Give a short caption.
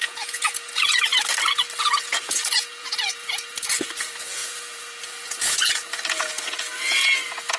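Irregular scratching, rubbing and clicking from wood veneer edge banding being worked with a household iron to melt its hot-melt glue down, over a steady faint hum.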